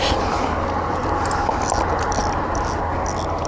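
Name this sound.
fishing reel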